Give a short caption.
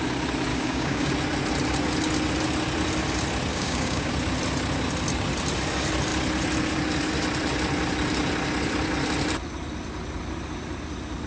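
Scania R620's 16-litre V8 diesel engine idling steadily.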